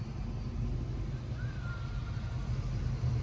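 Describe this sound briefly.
Steady low vehicle rumble, a motor running or road noise.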